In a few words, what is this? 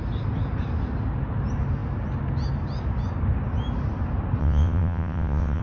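bird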